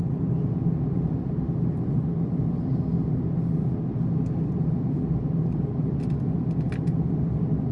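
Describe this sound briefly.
Steady cabin noise of an Airbus A340-300 in flight: a deep, even rumble of airflow and its four CFM56 engines, heard from a seat over the wing.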